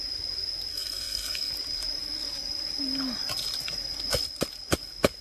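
Salt poured onto a disc of palm sugar in a wooden mortar, a soft hiss. Near the end a wooden pestle starts pounding the chilies, garlic and shallots, with sharp knocks about three a second.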